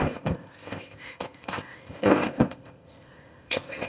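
A string of short knocks and clinks of hard objects being handled and set down, about eight in all, the loudest about two and a half seconds in.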